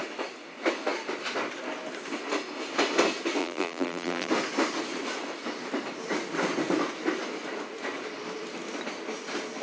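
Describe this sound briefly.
JR West 227-series electric train running, heard from inside its cab: its wheels clatter over the track in irregular sharp clicks over a steady rumble.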